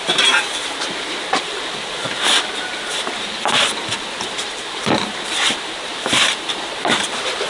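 A metal dough blade knocking against a wooden board as a mass of bread dough is cut into portions: about seven short, sharp knocks at uneven intervals, the loudest a close pair about three and a half seconds in.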